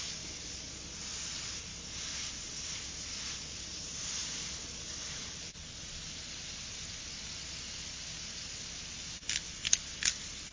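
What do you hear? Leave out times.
Ground beef smash-burger patty sizzling in a hot cast iron skillet as it is pressed flat, a steady hiss.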